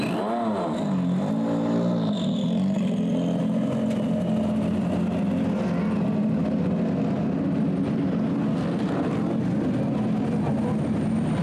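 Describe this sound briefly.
Prototype race car engines running at low speed.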